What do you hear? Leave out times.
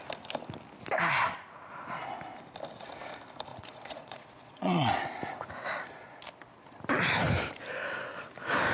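Two men straining while bending a thick pine trunk with a metal bar: short effortful breaths, sighs and grunts with a few brief vocal sounds, in scattered bursts with pauses between.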